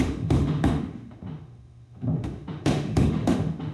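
Boxing gloves and focus mitts smacking together in quick strikes: a run of three, a lull of about a second and a half, then four more. This is a block-and-counter drill, each block followed by a counter combination into the mitts.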